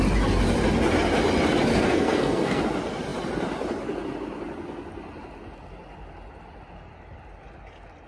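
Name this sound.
train horn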